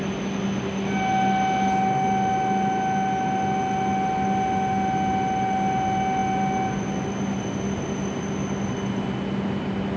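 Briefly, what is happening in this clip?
E7 series Shinkansen train pulling slowly into the platform, running over a steady low hum.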